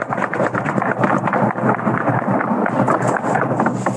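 Small audience applauding: a dense, irregular patter of claps with a steady low hum underneath.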